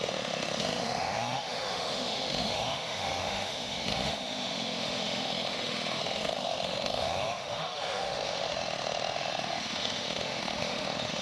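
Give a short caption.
Two-stroke Stihl chainsaw sawing through a teak log.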